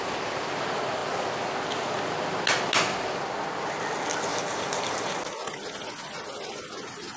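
Two sharp clicks about a quarter second apart, about two and a half seconds in, then faint scraping strokes as a hand-held abrasive pad is rubbed along the steel blade of a kitchen knife.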